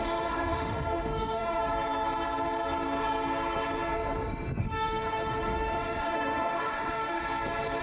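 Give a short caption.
Skunk Train locomotive's multi-note horn sounding two long blasts, a chord of steady tones.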